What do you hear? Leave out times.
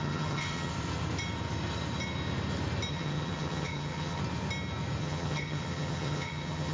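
Union Pacific diesel locomotives heading a loaded coal train slowly up a steep grade, their engines running hard under heavy load. A steady deep rumble with a constant high whine over it.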